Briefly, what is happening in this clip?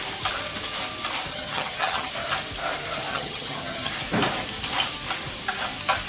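Small crabs sizzling as they are stir-fried in a frying pan on a gas stove and turned with long wooden chopsticks, with frequent light clicks of shells and chopsticks against the pan.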